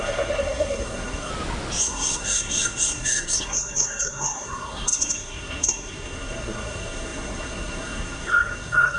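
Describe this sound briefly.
Field recording of several birds calling: short whistled notes and chirps.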